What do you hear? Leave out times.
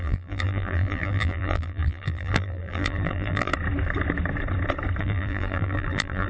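Wind buffeting a bike-mounted camera's microphone on a mountain bike riding fast over rough grass, a steady low rumble with frequent rattles and knocks as the bike jolts over the ground.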